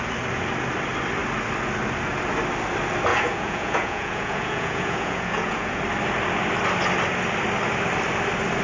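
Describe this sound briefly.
Forklift engine running steadily while it lifts and backs away with a stack of plastic fish crates, with a few short knocks along the way.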